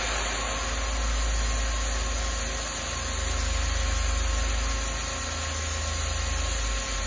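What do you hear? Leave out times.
Peddinghaus ABCM 1250 beam coping machine running while its cutting torch burns through a steel beam: a steady mechanical hum and hiss.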